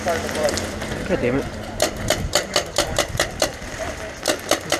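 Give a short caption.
Paintball markers firing in quick strings.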